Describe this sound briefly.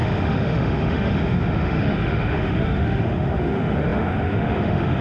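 Airbus A321 jet engines at takeoff thrust: a steady low rumble during the takeoff roll.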